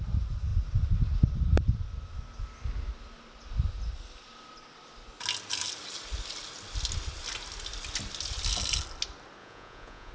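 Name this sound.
kitchen sink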